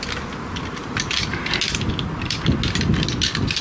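Shock-corded metal frame poles of a folding camping chair clinking and clicking against each other as they are pulled apart and gathered into a bundle: quick, irregular light clinks, starting about a second in.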